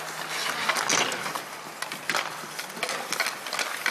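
Inline hockey play: skate wheels rolling on the rink surface and hockey sticks clacking against the puck and each other. There are a few sharp clacks, the loudest about a second in.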